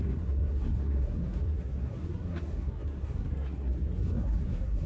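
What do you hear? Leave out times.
Jeep Gladiator Rubicon diesel pickup driving.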